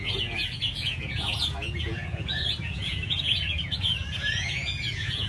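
Caged red-whiskered bulbuls singing together in a dense run of quick, chirpy phrases, with one longer arching whistle about three and a half to four and a half seconds in. A low steady rumble runs underneath.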